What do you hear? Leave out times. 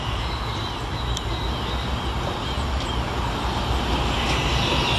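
Class 323 electric multiple unit approaching.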